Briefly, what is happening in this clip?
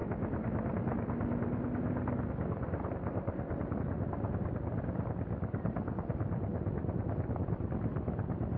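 Several farm tractors running together while plowing, a dense, rapid chugging rattle with no let-up, on a muffled early sound-film recording.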